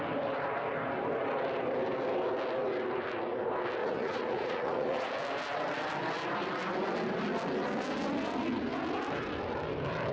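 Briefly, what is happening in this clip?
Eurofighter Typhoon FGR4's twin EJ200 turbofan jet engines, loud and steady, with a slowly sweeping, phasing tone running through the noise as the jet manoeuvres.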